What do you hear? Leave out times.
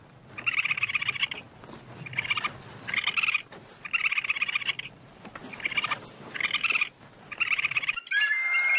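A string of animal calls: a long stretch of dense, noisy chattering.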